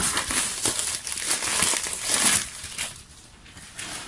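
Thin plastic packaging crinkling and rustling as a small parcel bag is handled and opened by hand. It is busiest in the first two and a half seconds, then drops to a few quieter rustles.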